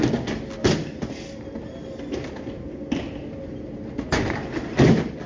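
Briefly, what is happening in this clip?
Airport baggage carousel running with a steady mechanical hum, as suitcases drop from the feed chute onto its metal slats with several loud knocks and clatters.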